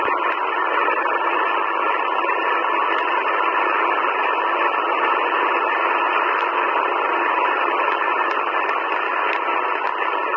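Sihuadon D-808 shortwave receiver's speaker giving out a steady static hiss on the 15-metre amateur band, with no station coming through. The hiss is held to a narrow voice-width band, with no deep rumble and no high end, as the receiver's single-sideband filter passes only band noise.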